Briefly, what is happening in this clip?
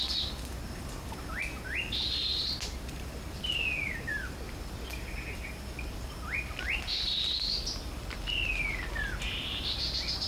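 Birds calling.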